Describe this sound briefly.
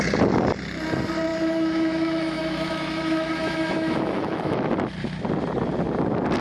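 Engine of a Borus SCOUT-PRO XL amphibious all-terrain vehicle running as it drives through water, with splashing and churning from the hull and wheels.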